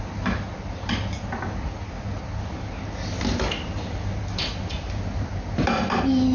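Scattered clinks and knocks of chopsticks and spoons against bowls and plates at a meal, with a louder cluster of knocks about six seconds in.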